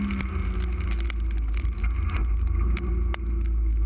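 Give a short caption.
Street stock race car's engine heard from inside the stripped-out cabin, running hard and rising and falling in pitch as it accelerates and lifts around a dirt track.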